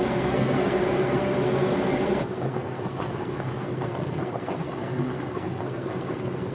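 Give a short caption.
A sailboat's engine running steadily under way, with water rushing along the hull.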